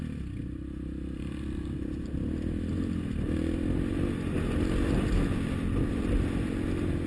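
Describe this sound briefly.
Yamaha dirt bike engine running close by.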